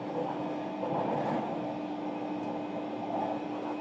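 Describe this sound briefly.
JR Kyushu 305 series electric train running, heard from inside motor car MoHa 305-5 with the recorder right over the brake control unit.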